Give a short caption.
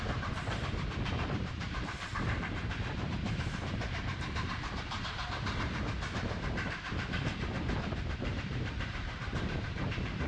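Steam-hauled passenger train behind C38-class Pacific locomotive 3801 running along the line: a steady, loud rumble of wheels on rails, with steam from the locomotive.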